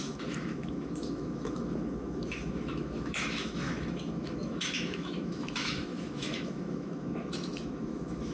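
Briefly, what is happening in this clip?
Dishes being handled: scattered light clinks and clatters of a dinner plate and its clear cover, over a steady low hum.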